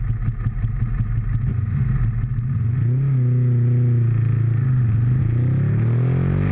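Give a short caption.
Ducati 1098S L-twin engine running unevenly at low revs.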